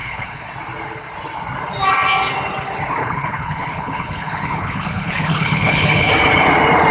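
Argo Bromo Anggrek express passenger train running past at speed over a short bridge: a steady rushing noise of the carriages on the rails, growing louder near the end, with a short high tone about one and a half seconds in.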